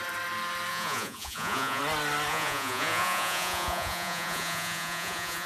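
Electric RC speedboat's motor whining as the boat runs across the pond. About a second in, the pitch dips sharply and climbs back, then holds steady.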